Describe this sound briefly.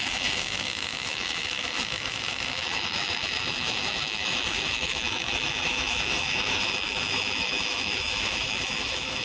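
Welding arc of an automatic bore-welding torch laying build-up weld around the inside of a bore.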